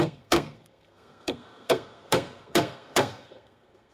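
A hammer striking timber while rafters are being joined. There are seven sharp blows at an uneven pace, some in quick pairs, each ringing briefly.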